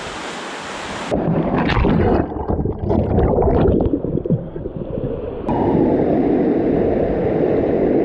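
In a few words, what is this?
river rapids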